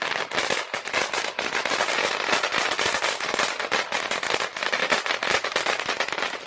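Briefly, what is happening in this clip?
Titan ground fountain firework burning: a steady loud hiss of spraying sparks, packed with rapid crackling pops.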